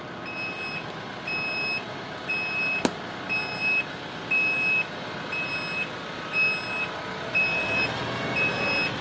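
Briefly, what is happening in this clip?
TYM tractor backing up with its reverse alarm giving a steady series of high beeps over the running engine.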